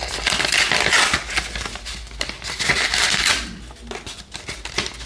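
White paper envelope being torn open and handled: a run of tearing and crinkling rustles for about four seconds, then a few fainter rustles and clicks.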